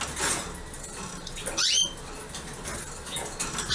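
Canary giving short upswept calls: one loud, clear call about two seconds in, with softer calls shortly after the start and near the end.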